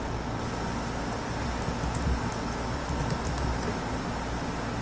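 Computer keyboard keys clicking faintly as a name is typed: scattered keystrokes, some in quick runs about one and a half and three seconds in, over a low steady hum.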